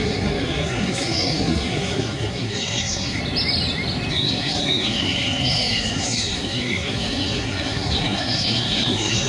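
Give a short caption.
Outdoor ambience of small birds singing: many short chirps, whistled glides and quick trills, over a steady low background rumble.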